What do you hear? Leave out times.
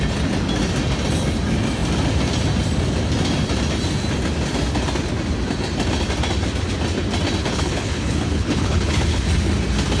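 Freight train of tank cars and hoppers rolling past at steady speed: a continuous rumble of steel wheels on rail with repeated clicking as wheels pass over rail joints.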